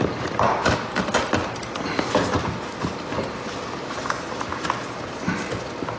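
Irregular clicks and knocks of a Honda Grom's plastic airbox and rubber intake boot being handled and worked loose by hand. The sharpest knocks come about half a second in, and they thin out later on.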